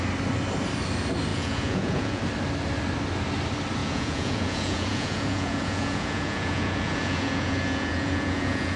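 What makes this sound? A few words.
construction machinery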